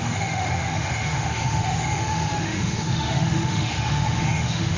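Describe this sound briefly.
Potato chips deep-frying in hot oil in steel fryer pots: a steady bubbling sizzle over a continuous low rumble.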